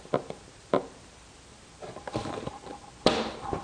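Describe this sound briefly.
A few scattered clicks and knocks from hand tools worked against a plastic bucket lid while a pilot hole is punched in it.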